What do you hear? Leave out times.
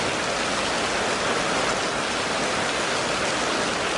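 Steady rain falling on a wet paved street and its puddles: an even, unbroken hiss of drops splashing on the water-covered surface.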